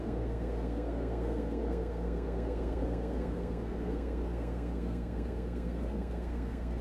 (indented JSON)
{
  "title": "Poznan, express tram line, Plaza Mall to Solidarnosci Avenue - tram ride",
  "date": "2012-07-18 10:52:00",
  "description": "the cartridge bursts with a squall of intricate metallic rattle, deep drone, and massive swooshes",
  "latitude": "52.44",
  "longitude": "16.92",
  "altitude": "84",
  "timezone": "Europe/Warsaw"
}